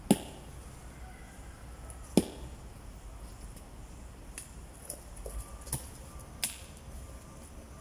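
A hand tool chopping into garden soil while digging planting holes for taro: two sharp strikes about two seconds apart, then several lighter knocks.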